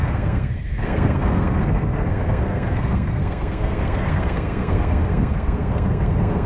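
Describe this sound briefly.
Wind rushing over an action camera's microphone on a mountain bike descending a dirt and gravel trail, mixed with the tyres' rolling rumble and rattling knocks from the bike over rough ground.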